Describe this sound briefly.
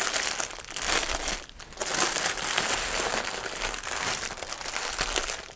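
Clear plastic bags crinkling and rustling as small sealed packets of diamond painting drills are handled and stuffed into a larger plastic bag, in bursts with short pauses between them.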